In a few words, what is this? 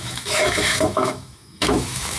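frying food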